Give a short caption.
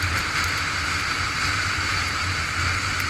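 Motorcycle running steadily at cruising speed on the highway, its engine drone mixed with constant wind and road noise.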